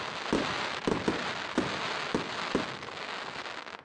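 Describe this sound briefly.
Röder Blutonium compound firework cake firing, heard from about 85 m: a string of mortar shots and star-shell bursts, each a sharp bang with a trailing echo.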